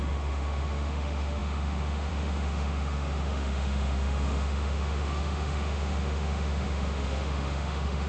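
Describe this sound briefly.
Heavy diesel engine of earthmoving machinery running steadily with a deep low hum.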